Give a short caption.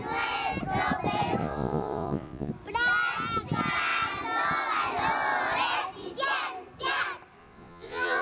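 A large group of young girls singing together at full voice, close to shouting.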